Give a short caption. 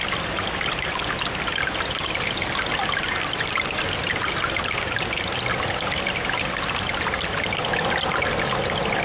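Water from a stone fountain trickling and splashing over rock, steady.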